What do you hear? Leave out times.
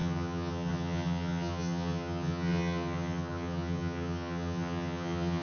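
Steady city street traffic of motorbikes and cars.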